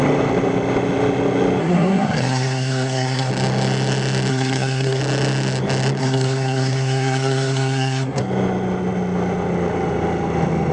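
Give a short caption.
Triumph Tiger 800's three-cylinder engine under way.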